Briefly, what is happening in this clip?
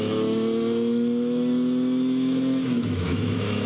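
Triumph Tiger Sport 660's inline three-cylinder engine, breathing through a Scorpion stainless full exhaust system, run on a dyno. It starts with a string of quick throttle blips.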